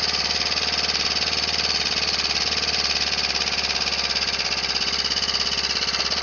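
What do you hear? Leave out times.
Ryobi 29cc four-stroke string-trimmer engine idling.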